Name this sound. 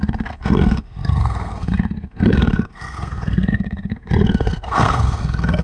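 animal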